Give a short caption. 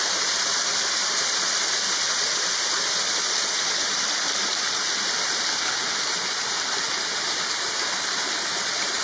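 Small waterfall spilling over rock ledges into a creek pool: a steady, even rush of falling water.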